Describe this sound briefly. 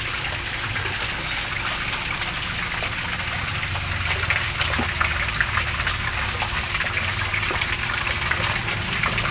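Steady gushing and splashing of falling water, with scattered small ticks.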